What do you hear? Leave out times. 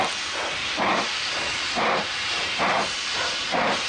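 Steam locomotive working hard.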